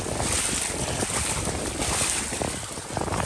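Strong wind buffeting the microphone in uneven gusts, over water sloshing and lapping around wading legs.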